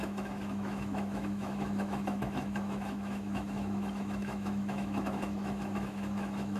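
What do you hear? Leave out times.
Midea front-loading washing machine's drum motor clicking on.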